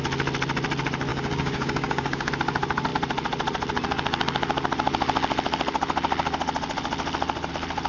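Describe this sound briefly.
Robinson R44 Raven II helicopter, its six-cylinder Lycoming IO-540 engine and rotors running steadily at take-off power as it lifts off into a hover.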